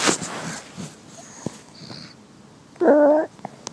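Rustling from the phone being handled, then about three seconds in a short, whiny vocal sound from a fussy baby, about half a second long and the loudest thing heard.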